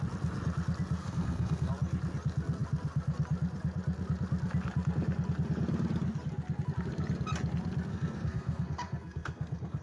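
Motorcycle running through a KKD cut-open (split) aftermarket exhaust at low, steady revs: a loud, deep, evenly pulsing exhaust beat, with a few sharp ticks in the second half.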